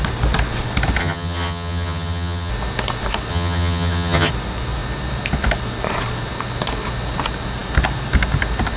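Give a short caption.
Computer keyboard typing: faint, irregular runs of keystrokes with short pauses between them.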